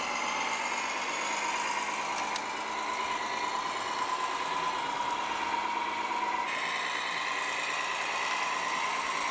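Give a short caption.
Radio-controlled model MAN tipper truck running as it tows a trailer: a steady engine-like hum with a whine that rises and falls slightly. The sound changes abruptly several times.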